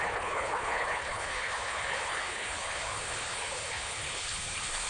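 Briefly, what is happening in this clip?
Honda reusable test rocket's engine exhaust during a powered vertical landing: a loud, steady rushing hiss.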